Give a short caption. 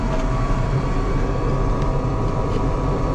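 Farm tractor running steadily across a rough field while pulling a fertilizer spreader: a constant engine drone with a steady whine over it.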